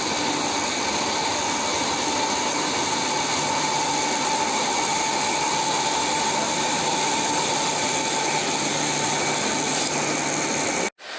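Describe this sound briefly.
Foam-cutting machine running steadily with a loud, even whir as its blade slices through a polyurethane foam block.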